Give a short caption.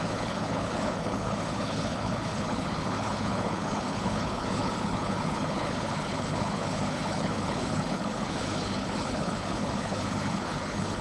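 Airbus AS350 Écureuil helicopter running steadily on the ground, its single turbine engine and main rotor turning.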